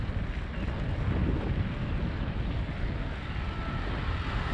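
Steady wind noise on the microphone of a moving bicycle, a deep, even hiss with no distinct tones.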